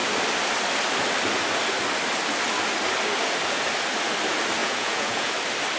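Steady splashing of several swimmers racing in a pool, their strokes and kicks blending into a continuous wash of water noise.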